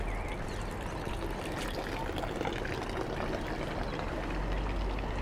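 Water trickling steadily from a small fountain spout into its stone basin.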